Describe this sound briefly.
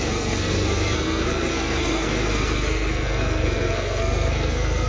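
Ditch Witch RT115 vibratory plow at work: the engine runs steadily under load while the vibrator shakes the plow blade through the ground. It makes a deep, continuous drone with a rapid pulsing.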